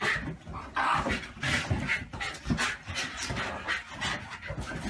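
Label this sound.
dog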